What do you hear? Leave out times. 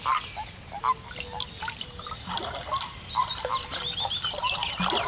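A chorus of breeding frogs.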